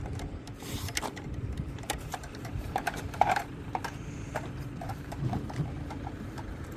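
A steady motor hum runs under irregular clicks, knocks and rustling as a beef hide is pulled off a hanging carcass, with a louder knock about three and a half seconds in.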